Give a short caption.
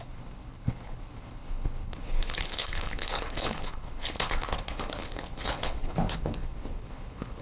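Foil trading-card pack wrappers crinkling and tearing as packs are opened and the cards handled.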